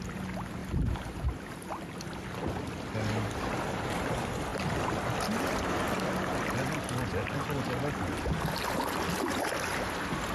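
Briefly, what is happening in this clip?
Sea water lapping and splashing around plastic sit-on-top kayaks, with wind on the microphone.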